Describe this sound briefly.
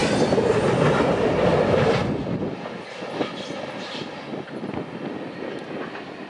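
Covered grain hopper cars of a freight train rolling past close by, their steel wheels rumbling and clattering over the rail joints.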